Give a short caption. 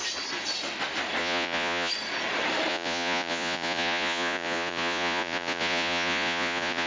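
Freight train of open-top coal cars rolling past close by: a steady loud rumble of steel wheels on rail, with irregular clacks over the rail joints and brief high wheel squeals now and then.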